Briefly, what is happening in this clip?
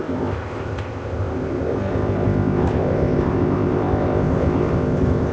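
Bus engine and drivetrain heard from inside the passenger saloon, the bus moving.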